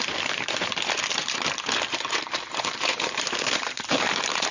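A clear plastic parts bag crinkling as it is handled: a dense, irregular run of crackles.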